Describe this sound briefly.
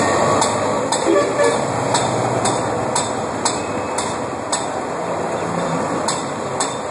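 Road traffic going by.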